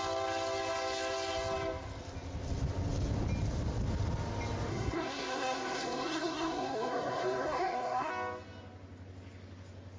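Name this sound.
train horn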